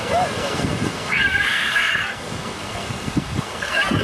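A California sea lion gives one wavering, meow-like call about a second long, a little after the start, over a low, uneven rumble of waves on the rocks.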